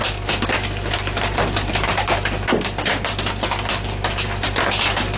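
Heavy rain drumming on a tin shed roof: a dense, irregular popping that runs without a break, with a steady low hum underneath.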